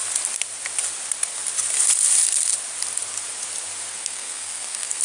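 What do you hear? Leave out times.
Footsteps crunching and rustling through dry leaf litter and undergrowth in uneven bursts, with small crackles and snaps.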